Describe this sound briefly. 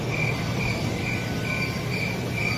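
Cricket chirping.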